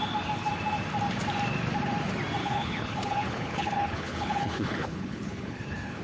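Birds calling outdoors: one repeats a short low note about three times a second while others give higher chirps over a steady background hiss. There is a brief thump about four and a half seconds in.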